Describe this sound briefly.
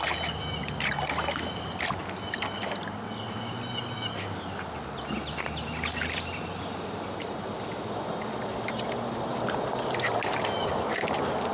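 Puppies paddling and pawing in a shallow plastic tub of water, giving scattered splashes and knocks, over a steady high insect drone.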